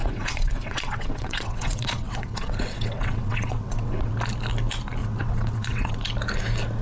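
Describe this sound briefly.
Close-miked eating of braised snails by hand: a dense, irregular run of clicks and crunches as the shells are pried apart and the meat is bitten, with chewing throughout.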